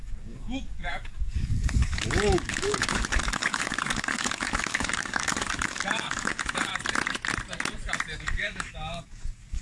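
A small outdoor crowd clapping, with a voice calling out about one and a half seconds in; the clapping thins out near the end.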